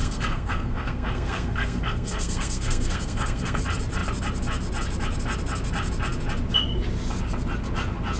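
A dog panting in a quick, even rhythm of short breaths.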